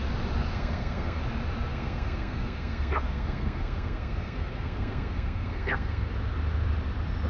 Sec., Xinhai Rd., Da'an Dist. - Traffic and Frog sound
Traffic Sound, Frog sound, Next to the park